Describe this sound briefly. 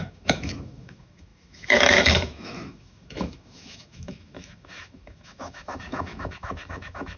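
Paper-craft handling: an acrylic stamp block pressed and rubbed onto a paper journal card, with scattered taps and scrapes.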